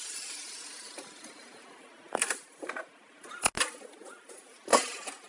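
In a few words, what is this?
reciprocating saw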